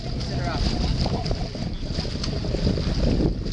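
Wind buffeting the microphone over the wash of water from a moving boat, with a short snatch of voice under a second in.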